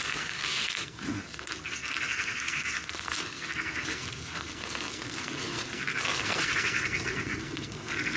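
Hand trowel digging into the soil around an onion bulb to loosen it for lifting: repeated scraping, crunching strokes through earth, with a couple of sharp clicks about one and a half seconds in.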